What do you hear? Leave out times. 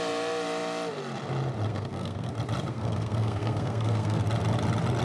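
Modified small-block V8 pulling truck at full throttle, dragging a weight sled, its pitch wavering and sagging under the load.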